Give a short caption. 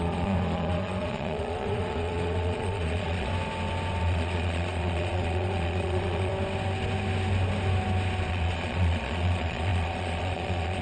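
Racing car engine heard from the open cockpit at speed.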